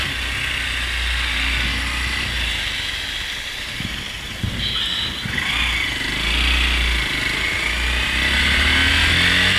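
Honda Grom's 125 cc single-cylinder engine running as the bike is ridden, under a steady low rumble. Over the last few seconds its pitch rises as it accelerates.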